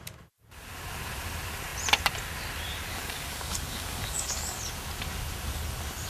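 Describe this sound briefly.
Outdoor ambience: a steady low background rumble with a few short, high bird chirps.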